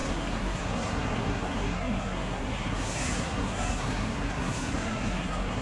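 Steady low rumble of background machinery, with a few soft hissing swishes in the second half as a long knife draws through the bluefin tuna's flesh.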